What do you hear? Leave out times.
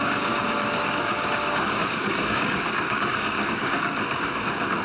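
Diesel railcar running along the line: a steady rumble and hiss of the running gear under a drone of engine and transmission tones.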